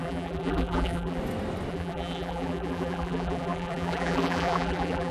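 Steady road and wind rumble of a moving car, heard from inside the cabin with a window open. The noise swells a little about four seconds in.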